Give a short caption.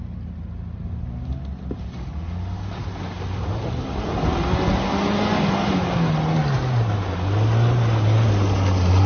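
Small 4x4 SUV's engine driving up a muddy, snowy track toward the listener, growing louder as it approaches.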